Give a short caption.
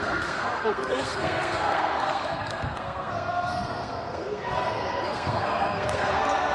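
Basketball game in a large gym: the ball bouncing on the hardwood floor, brief high sneaker squeaks a few times, and players and spectators calling out and talking throughout.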